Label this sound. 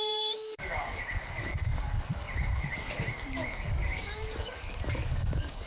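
tone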